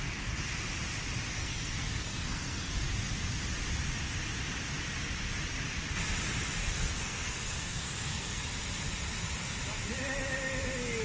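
Waterfall rushing steadily as water pours over a broad cascade into a pool. A man's voice is heard briefly near the end.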